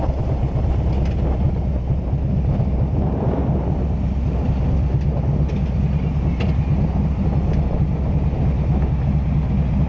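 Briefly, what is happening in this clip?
Motorcycle engines idling and running at walking pace, a steady low drone.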